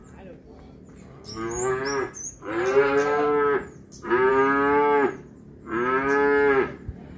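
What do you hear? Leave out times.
Cattle mooing.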